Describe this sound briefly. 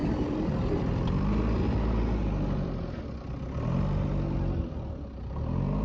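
JCB 3DX backhoe loader's diesel engine revving up and dropping back again and again as the loader digs and lifts, with a few sharp clanks between.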